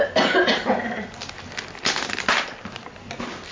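A person coughing in a few noisy bursts, the loudest about one and a half seconds in, with short crackles in between.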